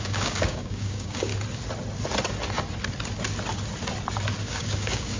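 Irregular crinkling, rustling and small clicks of plastic and paper food packaging being handled, over a steady low hum.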